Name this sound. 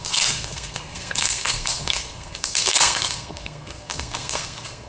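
card pack wrapper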